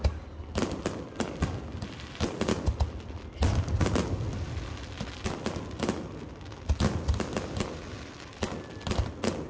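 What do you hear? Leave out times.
Fireworks display going off in rapid succession: many overlapping bangs and booms with crackling, barely a gap between them.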